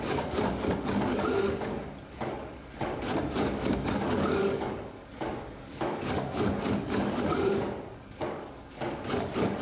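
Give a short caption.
Automatic bar-forming and cutting production line running.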